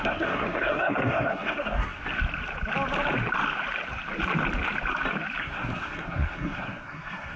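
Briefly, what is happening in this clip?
Water lapping and splashing against the hull and bamboo outrigger of a small outrigger canoe on open sea, with a steady wash of wind and water and a few light knocks.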